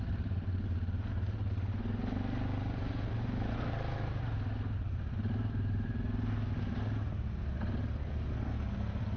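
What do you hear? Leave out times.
ATV engine running under load on a rough trail, its pitch rising and falling with the throttle.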